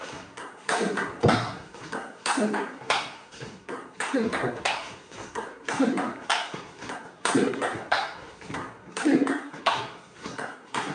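Table tennis rally: the celluloid/plastic ball clicking off the table and the bats in a steady back-and-forth, several clicks a second. One side chops with long-pips rubber (SPINLORD Blitzschlag on 0.8 mm sponge, Sword 309 blade) against slow topspin from the other.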